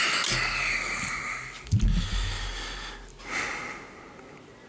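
A man breathing out heavily right at a close microphone, the sound fading over about a second and a half, then a low thump about two seconds in and a second, shorter breath.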